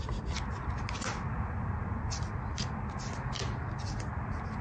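Cardboard picture cards being set down onto a cardboard game board: a few light taps and clicks, the sharpest about a second in and another softer one about three and a half seconds in.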